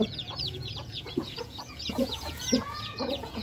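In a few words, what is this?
chicks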